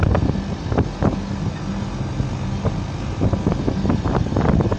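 Split AC outdoor unit running with its newly fitted 1.5-ton compressor: a steady low hum, with wind on the microphone and irregular short knocks and rustles over it.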